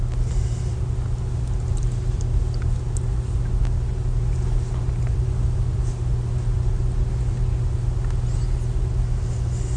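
Steady low hum and rumble with no speech, the background noise of an old 1970s videotape recording, with a few faint ticks.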